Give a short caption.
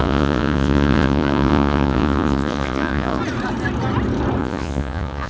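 Boeing B-17G Flying Fortress's four Wright Cyclone radial engines running as the bomber flies past.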